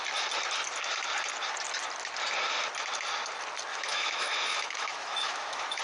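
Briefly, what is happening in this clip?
Bicycle rolling at walking pace on a wet tarmac lane: a steady tyre hiss with many small clicks and rattles, alongside a dog trotting on a springer attachment.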